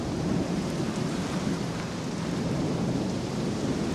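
Heavy rain pouring down steadily in a severe thunderstorm, an even, unbroken noise with no single claps standing out.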